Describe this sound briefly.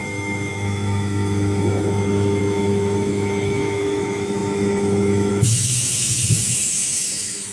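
DZ-600/2SB double-chamber vacuum packing machine running its cycle: the vacuum pump hums steadily while the chamber is evacuated.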